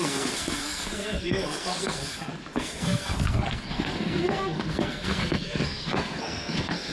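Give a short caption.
Footsteps and sharp, irregular taps on stone steps, with people talking in the background.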